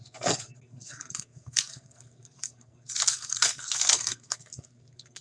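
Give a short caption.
A sealed cardboard hockey-card hobby box and its foil card pack torn open by hand: a run of short rips, rustles and crinkles.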